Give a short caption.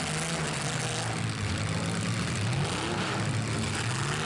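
Several compact demolition-derby cars' engines running and revving, their pitch rising and falling again and again as the cars accelerate through the mud.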